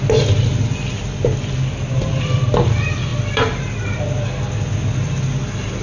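Wooden spatula stirring onions and chopped tomatoes frying in a kadhai: a light sizzle with a few sharp knocks of the spatula against the pan, the loudest about three and a half seconds in.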